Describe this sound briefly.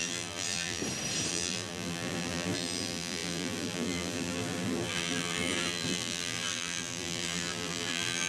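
Double-stack container train's well cars rolling past, with a loud, steady rumble and clatter of steel wheels on rail.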